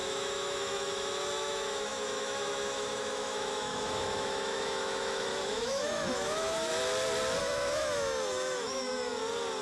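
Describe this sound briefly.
Four brushless motors and propellers of an XHover 230 mini quadcopter whining in flight, heard from its onboard camera: several close pitches held together that drift slowly.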